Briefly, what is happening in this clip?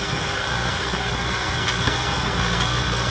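Kubota M6040 SU tractor's diesel engine running steadily under load as it pulls a disc plough through dry ground.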